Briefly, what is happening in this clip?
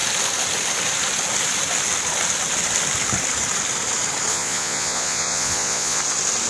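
Small waterfall: creek water spilling steadily over a long low rock ledge in several short cascades, a continuous rushing splash.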